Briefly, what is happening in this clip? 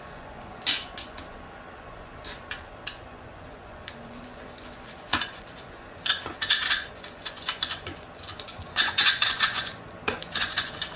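Kitchen knife cutting pickled meat on a glass cutting board.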